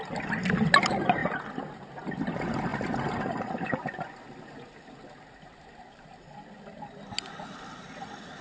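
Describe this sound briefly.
Scuba regulator breathing heard underwater.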